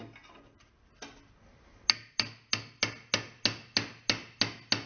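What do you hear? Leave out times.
Ball-peen hammer striking a steel drift against the rusted-in crankshaft of a small single-cylinder engine, trying to drive it out.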